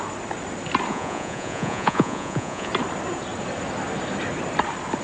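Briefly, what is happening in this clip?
Tennis rally on a grass court.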